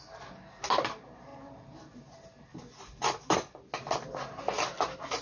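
Plastic blister pack and card of a toy car package being handled and opened: a single sharp click about half a second in, then scattered clicks and crackles over the last few seconds.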